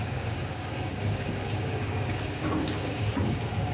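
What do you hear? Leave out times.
Raw chicken being handled and rubbed with seasoning in a metal bowl, wet squelching with several sharp knocks and clinks against the metal.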